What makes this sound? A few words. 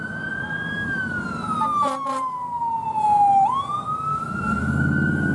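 siren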